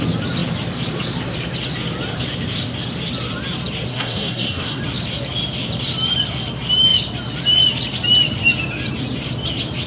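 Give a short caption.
Birds calling.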